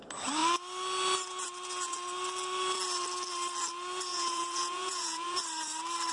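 Dremel rotary tool with a cut-off wheel spinning up and grinding down the chrome-plated plastic chassis of a Hot Wheels toy car: a steady high whine over a rasping grind, its pitch sagging briefly under load. The whine cuts off abruptly near the end, and a few light clicks follow.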